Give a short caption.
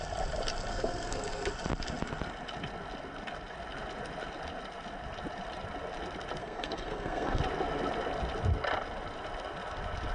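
Underwater sound picked up by a camera below the surface.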